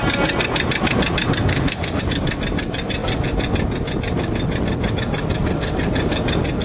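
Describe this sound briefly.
Diesel locomotive engine running under load as it hauls the train, heard close up from the carriage behind, with a fast, even beat throughout.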